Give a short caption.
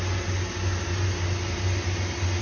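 Cheoy Lee 42 sportfisher's engines running at speed.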